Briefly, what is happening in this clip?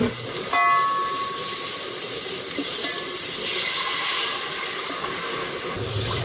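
Water heating in a pot on an induction cooktop, a steady hiss that grows as it nears the boil.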